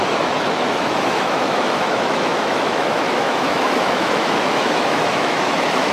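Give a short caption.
Floodwater rushing over a weir and around a stone bridge pier, a loud, steady rush of water.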